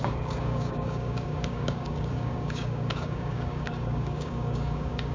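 Scattered faint ticks and light scrapes of a spoon against a glass mixing bowl as thick brownie batter is scraped out into a cast iron skillet, over a low steady hum.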